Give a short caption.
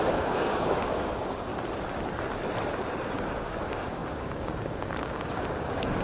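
Storm surf breaking and washing over a rocky shore, with wind noise.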